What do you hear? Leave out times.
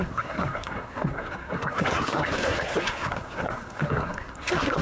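Lake water lapping and splashing irregularly in short slaps.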